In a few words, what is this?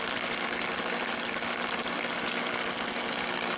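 water pump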